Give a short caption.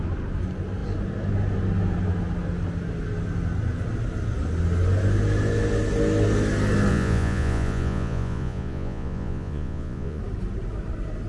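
A car engine running close by.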